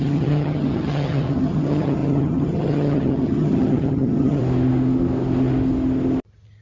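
Sea-Doo personal watercraft running at speed across open water: a steady engine drone over rushing wind and water noise, cutting off suddenly near the end.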